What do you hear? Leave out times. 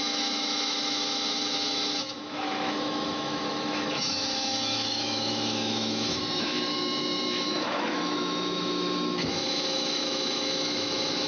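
Cincinnati CNC hydraulic press brake running.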